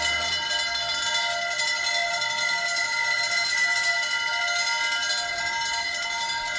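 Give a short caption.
A fire engine's bell ringing continuously over the low rumble of the truck's engine.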